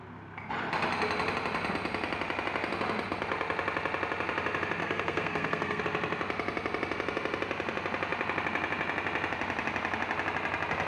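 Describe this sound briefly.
Jackhammer running in rapid, continuous strokes. It is loud in long runs.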